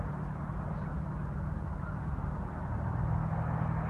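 Steady low outdoor rumble with a faint hum underneath, with no distinct events.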